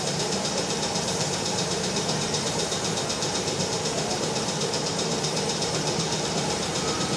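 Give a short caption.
An air compressor running steadily, with the hiss of a gravity-feed paint spray gun spraying a motorcycle fuel tank.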